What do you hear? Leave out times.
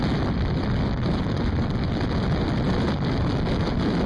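A motorcycle riding steadily at road speed, heard as loud, even wind rush buffeting the bike-mounted microphone, with the bike's running noise blended in.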